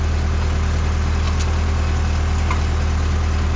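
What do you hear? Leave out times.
Tractor engine running steadily inside the cab as it pulls a four-row potato planter, a loud even drone.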